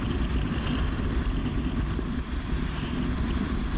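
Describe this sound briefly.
Speedboat engine running at speed under heavy wind buffeting on the microphone, with water rushing and spray hitting the boat.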